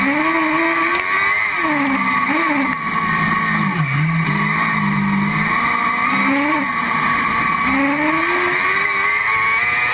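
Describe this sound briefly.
Autocross car engine heard from inside the cockpit, revving up and dropping back again and again.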